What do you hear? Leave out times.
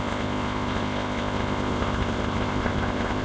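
Caterpillar D3K crawler bulldozer's diesel engine running as the dozer pushes dirt with its blade.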